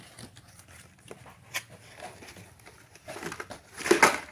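Cardboard box of a Hot Wheels carry case being handled and opened by hand: scattered light taps, scrapes and rustles, with a louder scraping, rustling stretch about four seconds in.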